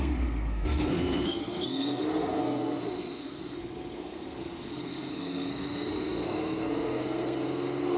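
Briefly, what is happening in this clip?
Supercharged Ford Mustang V8 making a full-throttle pull on a chassis dyno.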